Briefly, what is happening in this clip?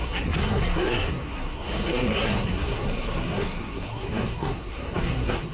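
Moving train carriage running along the track: a steady low rumble with irregular knocks and rattles.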